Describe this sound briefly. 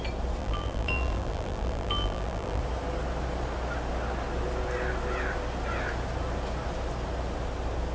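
Scattered high chime tones, with two spells of harsh, repeated bird calls.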